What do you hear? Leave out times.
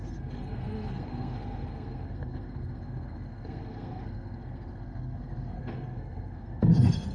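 Truck crane's diesel engine running steadily while lifting a boat in slings.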